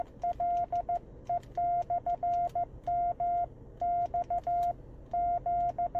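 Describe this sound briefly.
Morse code on a 10 GHz amateur radio link: a single steady tone keyed on and off in short and long elements.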